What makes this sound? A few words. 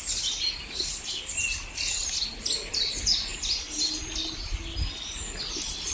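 songbird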